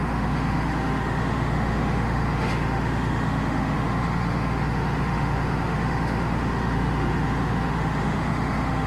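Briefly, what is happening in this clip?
Boat engine running steadily under way, a loud, even drone with the rush of the churning wake alongside.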